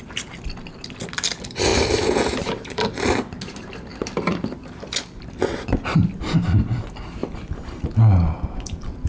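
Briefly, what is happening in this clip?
Wet slurping of soupy curry instant noodles.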